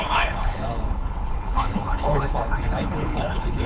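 Indistinct men's voices calling out on a football pitch, with no clear words, over a steady low rumble.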